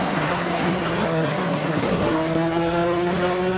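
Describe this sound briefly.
Motorcycle engine under way with heavy wind noise on the microphone.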